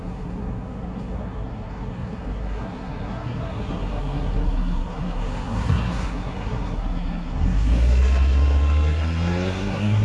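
A motor vehicle's engine on the road, growing louder from about a third of the way in, rising in pitch as it accelerates about two-thirds of the way through, then settling to a steady note.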